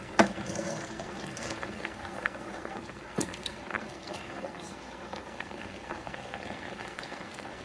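Water boiling hard in a pan of potato pieces, with a steady bubbling hiss. A sharp knock about half a second in, and a smaller one near the middle.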